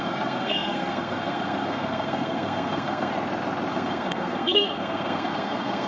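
Combine harvester's engine running steadily in a muddy field. There is a faint short toot about a second in and a louder, brief toot near five seconds.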